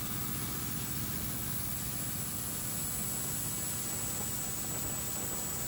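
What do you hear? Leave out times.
Large Caterpillar diesel generator set engine running steadily with a heavy low drone and a thin high whine.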